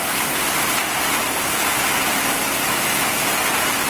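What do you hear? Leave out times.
Wood sawdust crusher (a hammer mill with a cyclone blower) running steadily: an even rushing noise over a low hum as scrap wood is fed in and ground. Now and then a steel shovel scrapes on the concrete floor.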